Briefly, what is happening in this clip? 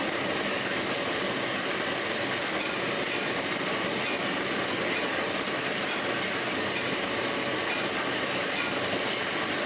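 Anyang D70 skew rolling mill running, a loud steady industrial din as it rolls a red-hot steel bar into balls.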